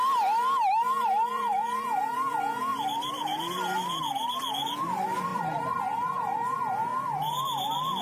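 Ambulance siren sounding in a fast rising-and-falling yelp, about three sweeps a second. A higher steady tone switches on and off alongside it.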